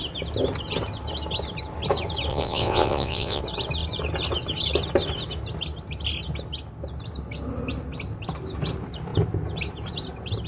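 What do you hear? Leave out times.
A brood of newly hatched Aseel chicks peeping continuously, many short high chirps overlapping. A few sharp knocks stand out.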